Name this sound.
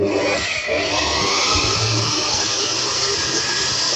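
electric blower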